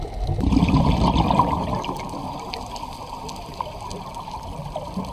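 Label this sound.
diver bubbles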